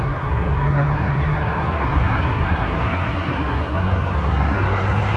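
Steady outdoor street ambience: a constant hiss of distant road traffic with a faint low hum beneath it.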